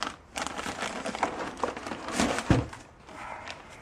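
Plastic bag and foam packing rustling and crinkling as the wrapped unit is handled and lifted out of a cardboard box, with scattered clicks and one low thump about two-thirds of the way through.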